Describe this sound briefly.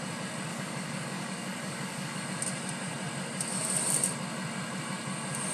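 Small electric trailer winch running steadily as it drags a wooden utility pole along the trailer deck.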